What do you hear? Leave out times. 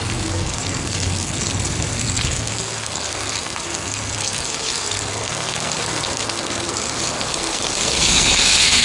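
Porgy fish frying in a skillet of hot oil, sizzling steadily with many fine crackles and pops.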